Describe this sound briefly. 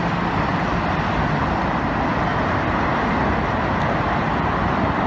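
Steady rushing of the River Nene in flood, pouring high through the stone bridge's arches, mixed with the low hum of road traffic.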